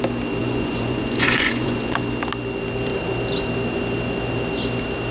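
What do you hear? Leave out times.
Kitchen handling sounds: scattered clicks and knocks of measuring spoons and containers against a plastic Vitamix blender jar as ingredients are added.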